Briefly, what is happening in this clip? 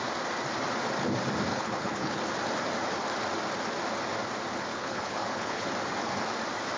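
Steady rain falling in a thunderstorm.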